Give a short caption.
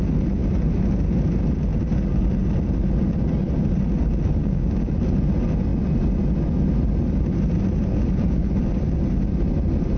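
Jet airliner heard from inside the cabin while taxiing: a steady low rumble of the engines at low thrust and the wheels rolling on the taxiway, with no rise in pitch or level.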